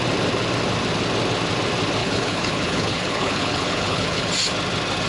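A vehicle engine idling steadily. Near the end come two short, sharp bursts of air hiss as an automatic tyre deflator is unscrewed from the tyre's valve stem.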